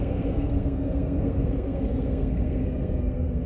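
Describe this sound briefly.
Jeep Wrangler driving on the highway, heard from inside the cabin: a steady engine and tyre rumble with a hum.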